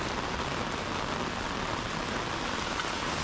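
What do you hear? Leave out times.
Heavy rain pouring steadily onto a city street, a dense even hiss, with brief low rumbles underneath now and then.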